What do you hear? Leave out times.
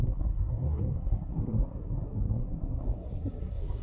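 Strong wind, about 25 knots, buffeting an action camera's microphone in a steady low rumble, with brief hissing washes of choppy water.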